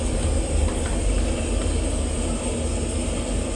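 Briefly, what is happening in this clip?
Steady low rumble and hiss of indoor room ambience, with a faint steady high whine and a few faint ticks.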